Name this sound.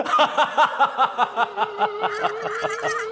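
laughter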